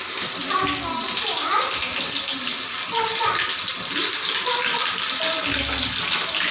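Batter-coated eggplant slices deep-frying in hot oil in a wok: a steady, crackling sizzle.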